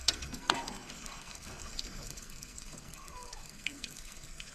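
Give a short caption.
Fish frying in oil in a pan, a steady sizzle with scattered clinks of a metal spoon against the pans.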